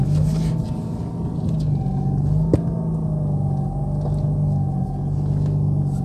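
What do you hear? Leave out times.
Mazda RX-8's rotary engine droning steadily, heard from inside the cabin, its pitch rising and falling slightly as the car drives.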